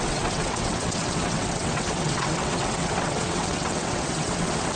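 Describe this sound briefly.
Heavy rain pouring steadily onto a flat roof.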